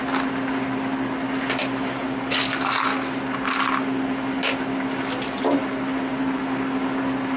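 Thin plastic bowls being handled and set down on a table: a handful of short light knocks and clicks, over a steady low hum.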